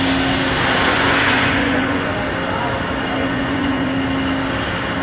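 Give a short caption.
Doosan DCM 2740 CNC bridge mill running under power.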